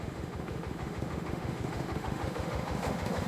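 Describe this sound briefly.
Diesel engine of a mobile rice mill running steadily with a fast, even beat.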